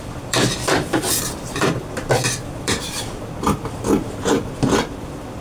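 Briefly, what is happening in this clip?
Dressmaking scissors snipping through adire print fabric, cutting out a neckline facing.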